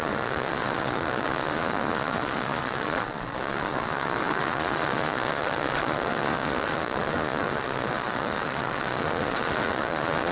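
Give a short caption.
Seawind seaplane's motor and propeller running steadily in flight, under a constant rush of wind over the aircraft-mounted camera.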